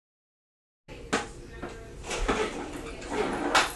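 About a second of silence, then room sound with several sharp plastic knocks and clacks from a foosball game being played.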